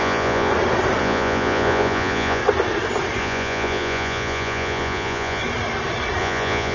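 DB Intercity train with a red electric locomotive at the rear running away round a curve: a steady rumble and rattle of wheels on the rails, with a couple of sharp clicks near the middle.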